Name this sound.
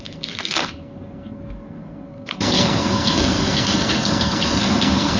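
water tap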